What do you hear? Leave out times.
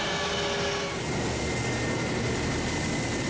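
An ATR twin-turboprop airliner slowing on its landing rollout, its engine and propeller whine falling in pitch.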